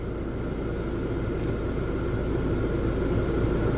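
Steady mechanical drone with a low hum and a faint held whine, slowly growing louder.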